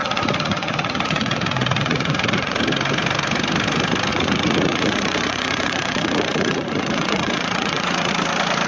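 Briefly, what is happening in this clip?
Ford 445 loader tractor's three-cylinder diesel engine running steadily.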